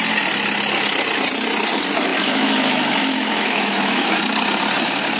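Engine of a modified off-road jeep running steadily at low revs as it crawls over a muddy trail, with a small lift in revs about halfway through.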